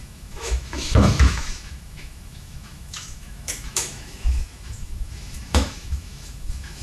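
Someone eating dog food with a metal spoon from a plastic bowl: irregular spoon clicks and scrapes against the bowl along with chewing, loudest about a second in.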